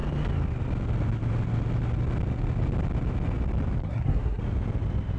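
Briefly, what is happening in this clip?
Triumph T120 Bonneville's 1200 cc parallel-twin engine and exhaust running while riding in town traffic.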